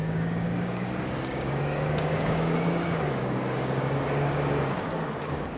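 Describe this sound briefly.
Supercharged 3800 V6 of a Pontiac Grand Prix GTP with aftermarket headers, heard from inside the car under two accelerations: the engine note climbs, falls back.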